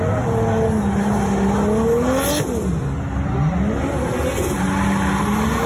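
Drift car engine revving hard under throttle, its pitch climbing, dropping sharply about two and a half seconds in, then climbing again, with tyres screeching as the car slides.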